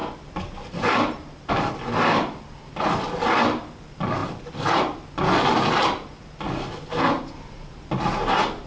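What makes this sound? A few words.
putty knife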